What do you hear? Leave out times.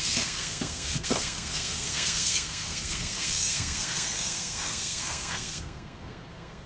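Wind on the microphone: a steady hiss with a low rumble beneath it.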